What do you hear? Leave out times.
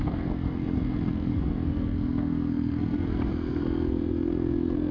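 Single-cylinder motorcycle engine running steadily on the move, loud throughout. Its pitch steps up and down a few times.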